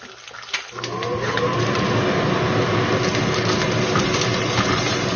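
Rice stir-frying in a wok, starting about a second in: a steady sizzle with a wooden spatula scraping and turning the rice and an occasional light knock, over a steady low hum.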